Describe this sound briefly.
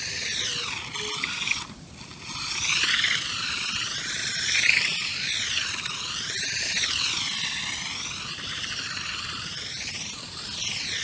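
Electric drive motor of a WLtoys K989 1/28-scale radio-controlled toy car whining as it drives and spins on asphalt, its pitch repeatedly rising and falling as the car speeds up, turns and slows.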